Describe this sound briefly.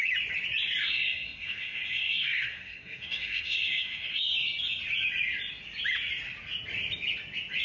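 Red-whiskered bulbuls chirping and singing in a dense, almost unbroken twitter, with a few brief lulls.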